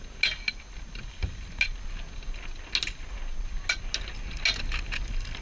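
Irregular light clinks and knocks of gear against a Dart 18 catamaran's fittings and rigging, about six sharp strikes a second or so apart, over a low steady rumble.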